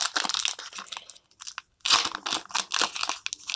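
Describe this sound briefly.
Pokémon trading cards being handled and flipped through: a run of short papery rustles and snaps.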